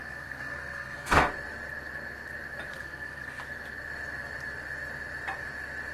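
A frying pan and metal tongs being handled over a plate: one sharp knock about one and a half seconds in, then a few faint clicks. Underneath is a steady hiss with a high whine.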